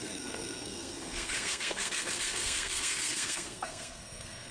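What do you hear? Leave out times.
Water from a battery-powered pump dispenser splashing over hands being washed.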